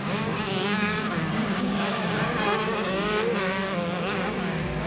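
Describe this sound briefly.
Small two-stroke motocross bike engines revving, their pitch rising and falling over and over, with a steady lower drone underneath.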